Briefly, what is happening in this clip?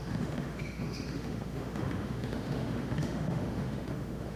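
Basketballs bouncing on a hardwood gym floor and players' sneakers squeaking and landing as they drive and hop to the basket. The knocks of the bounces and steps come irregularly throughout, with short high squeaks scattered among them.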